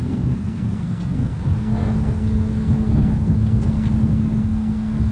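Wind rumbling on the microphone. About one and a half seconds in, a steady electric hum starts as the powered canopy of the Rolls-Royce 103EX concept car lifts open.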